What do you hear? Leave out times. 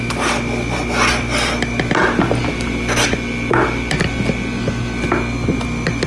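Irregular scraping and clicking of a utensil against the inside of a plastic bowl as the last of a thick dulce de leite is scraped out.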